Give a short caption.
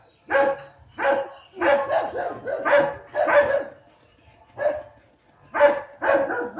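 Dog barking over and over in quick runs of short, sharp barks, with a couple of brief pauses between the runs.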